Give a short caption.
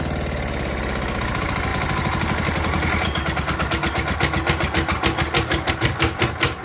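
Lombardini 15LD400 single-cylinder air-cooled diesel engine on a generator, turned over on its electric starter and firing on starting fluid with a dry fuel tank.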